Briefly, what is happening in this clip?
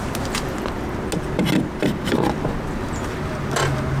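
Clicks and knocks of a Level 2 EV charging connector being handled and pushed into a Chevy Bolt's charge port.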